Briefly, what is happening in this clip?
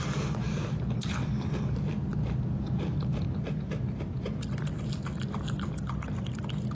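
A person biting and chewing crunchy Hot Cheetos close to the microphone.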